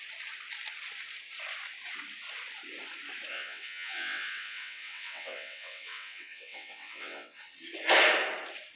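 Thin paper pages rustling as a Bible is leafed through to find a passage, with one louder page sweep about eight seconds in.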